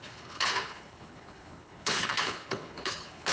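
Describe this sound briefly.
Hand tools and stiff wires knocking, clicking and scraping against a metal breaker panel.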